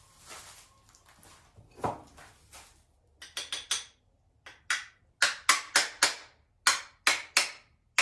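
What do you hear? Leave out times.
Wood being shaped by hand with a rasping tool.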